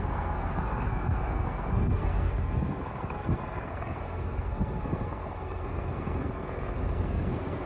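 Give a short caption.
Massey Ferguson 7718 tractor's six-cylinder diesel engine idling steadily.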